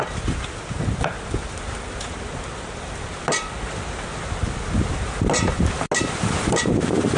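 A cleaver chopping down onto a thick round wooden chopping block: about seven sharp, irregularly spaced knocks as it cuts through a root.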